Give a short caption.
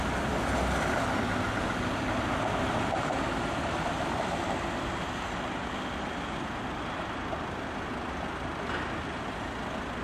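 Street traffic.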